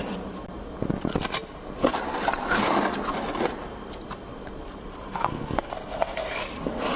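Metal spoon scraping and scooping thick frost off the inside walls of a freezer, in irregular bursts of scraping with sharp clicks.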